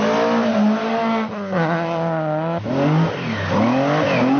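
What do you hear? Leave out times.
Historic rally cars, among them a Volvo 240 and a Ford Escort, passing one after another at speed on a gravel stage. Each engine revs hard, its pitch rising and falling with gear changes and lifts, over the rush of tyres on loose gravel, with brief dips between cars.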